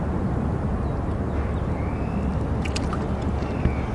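Steady low outdoor rumble with light splashing and dripping of shallow water as a bonefish is handled in a landing net, with a couple of faint ticks about three seconds in.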